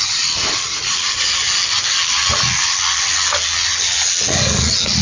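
Electric toothbrush buzzing faintly as it brushes a dog's teeth, with a louder, deeper sound near the end.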